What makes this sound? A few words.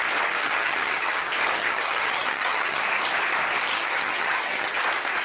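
applause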